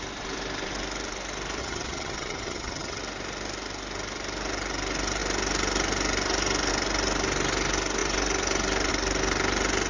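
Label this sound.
film projector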